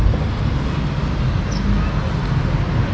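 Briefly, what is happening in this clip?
Road traffic.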